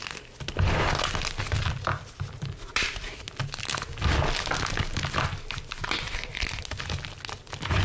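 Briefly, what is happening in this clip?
WOD Nation gym chalk (magnesium carbonate) blocks crushed by hand.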